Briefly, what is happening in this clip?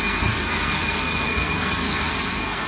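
Medical helicopter running on the ground.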